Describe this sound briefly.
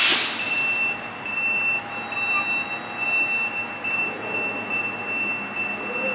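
Belt and chain conveyor production line running.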